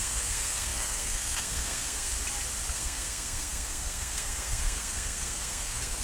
Soundscapes > Nature
Bamboo in the wind
Sounds of large bamboo stalks swaying and creaking in the wind, taken in Palmgarten Frankfurt.
ambience, bamboo, wind, natural-soundscape